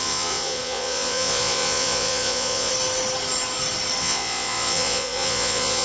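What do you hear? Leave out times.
Dekton handheld circular saw running and cutting through wooden boards: a steady motor whine with the hiss of the blade in the wood.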